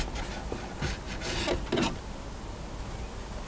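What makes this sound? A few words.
dash trim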